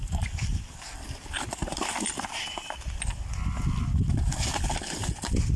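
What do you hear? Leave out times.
Two desi bulls fighting on dry dirt: hooves stamping and scraping and heavy thumps as they shove head to head.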